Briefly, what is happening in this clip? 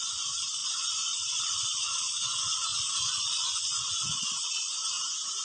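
Hundreds of small glass Japanese wind chimes (furin) ringing together in a dense, continuous high shimmer.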